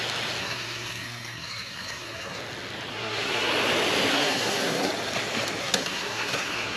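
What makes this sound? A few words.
ocean waves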